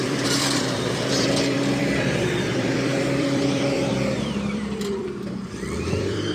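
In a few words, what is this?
earthmoving machine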